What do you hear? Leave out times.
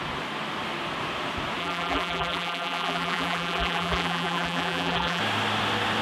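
BMW X3 35d's three-litre twin-turbo straight-six diesel running under load on a chassis dynamometer, its revs climbing slowly through a long pull.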